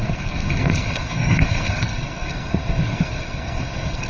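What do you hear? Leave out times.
Water sloshing and splashing around a landing net held in a shallow river current, with irregular sharp splashes and knocks now and then.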